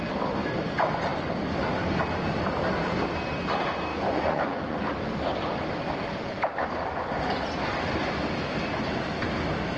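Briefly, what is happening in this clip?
Liebherr 974 demolition excavator running under load while its jaw attachment tears and crushes the steel plate of a double-walled oil tank. Steady machine noise runs under metal grinding, brief high squeals and sharp clanks here and there.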